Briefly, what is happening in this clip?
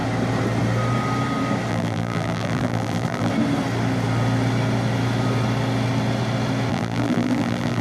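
Volvo EC210 crawler excavator's diesel engine running steadily under load as the machine works its boom and bucket, digging into a dirt hillside, with a few faint knocks.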